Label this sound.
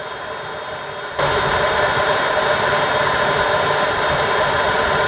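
fan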